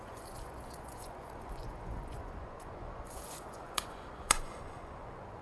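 Designed foley for a swelling pomegranate aril: a low, steady noise bed, then a short click and a sharp wet pop a little over three and a half seconds in as the seed bursts.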